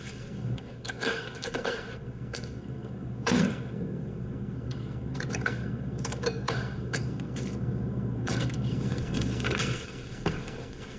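Scattered clicks and knocks of cable plugs and connectors being handled at an audio mixing desk, with one louder knock about three and a half seconds in. Under them runs a low steady hum that stops near the end.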